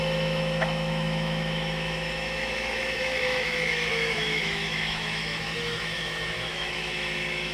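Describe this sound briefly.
Taig CNC mini mill running a profile cut.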